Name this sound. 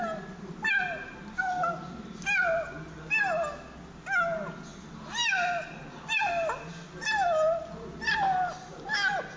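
cat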